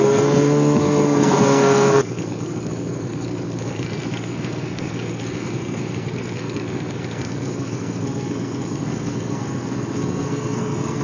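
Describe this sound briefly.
Snowmobile engine running steadily while riding, its pitch wavering slightly with the throttle.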